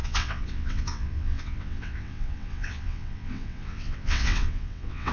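A clear plastic lure package being opened by hand: scattered clicks and crinkles of the stiff plastic, with a louder crackle about four seconds in.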